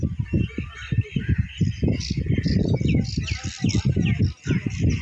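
Small birds chirping throughout in quick, high, repeated notes, heard over a louder, irregular low rumble of wind buffeting the microphone.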